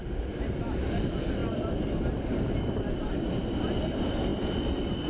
Sound effects > Vehicles
Outdoor recording of a tram at the Helsinki Päärautatieasema tram stop. Captured with a OnePlus 8 Pro using the built‑in microphone.
vehicle, tram, rail